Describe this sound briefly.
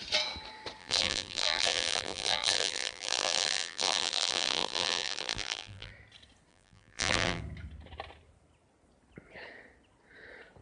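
Frozen, icy snow crunching and cracking.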